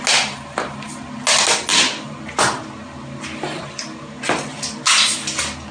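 Black stiletto heels stepping on and crushing pieces of orange on a ceramic tile floor: a string of sharp, irregular heel clacks, some trailing into a brief wet squish, the loudest about a third of a second in and about two seconds in.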